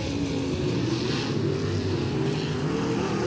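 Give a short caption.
A pack of dirt-track modified race cars' V8 engines running at speed around the oval, the engine note rising and falling as the cars lap.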